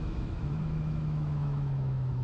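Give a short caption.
Yamaha FJR 1300's inline-four engine pulling and easing off repeatedly, its note climbing and dropping back several times, heard onboard over a steady rush of wind and road noise.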